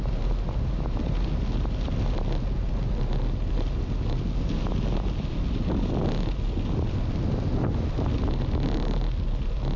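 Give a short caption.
Wind buffeting the microphone of a moving camera: a steady, heavy low rumble with scattered short clicks and crackles over it.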